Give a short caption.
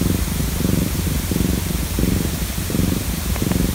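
Calico cat purring softly while curled up asleep, a low, steady, pulsing purr.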